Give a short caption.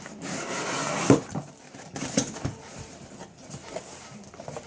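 Cardboard box and paper contents handled by hand: rustling with a run of sharp knocks and clicks.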